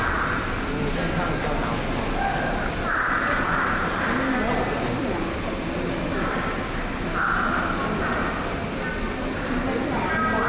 Qidu Station, Keelung City - waiting for the train
Sitting on the station platform waiting for the train, Station broadcast messages, More and more students appear, Binaural recordings, Sony PCM D50+ Soundman OKM II